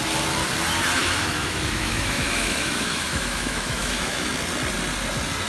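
Steady, loud traffic noise heard from a moving vehicle: car and motorcycle engines running, with a heavy low rumble of road and wind noise.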